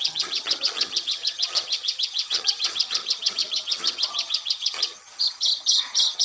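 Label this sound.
songbird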